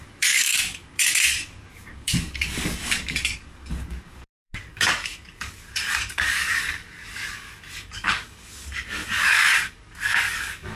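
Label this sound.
utility knife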